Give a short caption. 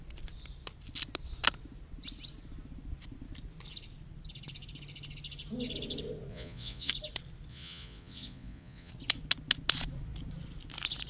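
Candy-bar lollipop wrapper crinkling and tearing as fingers peel it off, in scattered sharp crackles.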